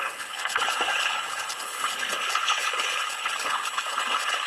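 Water sloshing faintly against a small aluminum boat's hull as it drifts, with a few sharp knocks: one at the start, a quick pair under a second in, and one about two and a half seconds in.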